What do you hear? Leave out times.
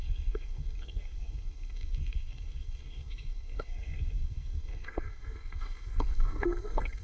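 Water splashing and sloshing against a kayak while a large catfish is handled at the side.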